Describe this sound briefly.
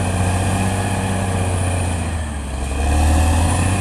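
Caterpillar D6R XL crawler bulldozer's diesel engine running as the machine tracks down a muddy slope.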